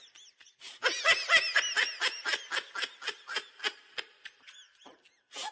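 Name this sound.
laughter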